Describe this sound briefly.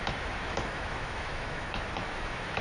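Pileated woodpecker pecking at the dead wood of a broken snag.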